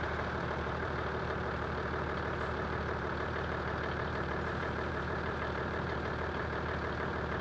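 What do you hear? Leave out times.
ARB Twin twin-cylinder 12 V air compressor running steadily under load, pumping air through a hose into a four-wheel-drive's tyre.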